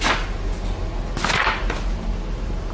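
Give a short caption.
A paper instruction sheet rustling as it is handled and turned over: a few short rustles.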